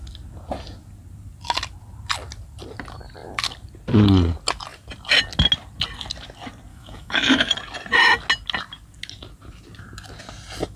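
Close-up eating sounds: chewing with a string of separate crunchy bites, a few of them louder, as raw cucumber dipped in prahok is eaten.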